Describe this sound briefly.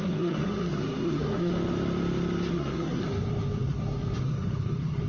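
Benelli Motobi 200 Evo motorcycle engine running steadily while riding, its note shifting a few times as the rider changes speed.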